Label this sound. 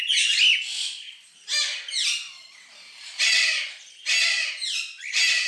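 parrot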